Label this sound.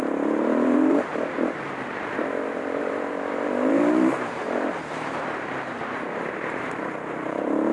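dirt bike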